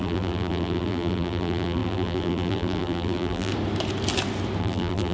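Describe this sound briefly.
Steady hum of kitchen ventilation or extraction running.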